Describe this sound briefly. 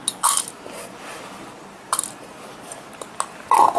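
Handling noise from a small packet of mixed-size fishing hooks being opened and shown: a few sharp separate clicks and taps.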